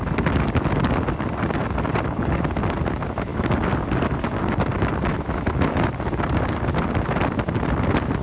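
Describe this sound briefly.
Wind buffeting the microphone from the window of a moving train, over the steady running noise of the train.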